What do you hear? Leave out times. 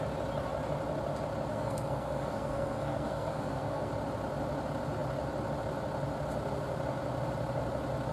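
A vehicle engine idling steadily, with a constant hum that does not rise or fall.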